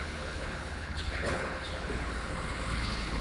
Section, Língyún Rd, Wugu District, New Taipei City - Industrial Zone
The factory mechanical operation of the sound and traffic noise, Binaural recordings